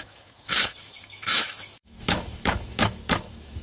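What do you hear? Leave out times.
A large kitchen knife chopping onion and lemongrass on a thick round wooden chopping block.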